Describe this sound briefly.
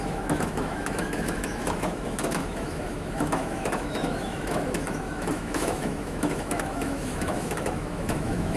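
Birds calling over one another, with doves cooing among them.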